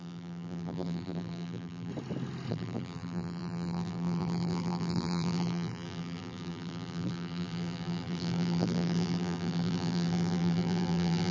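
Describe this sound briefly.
John Deere 5045D tractor's three-cylinder diesel engine running steadily under load while pulling a rotavator through flooded paddy mud. Its note shifts a little in pitch now and then and grows louder as the tractor comes closer.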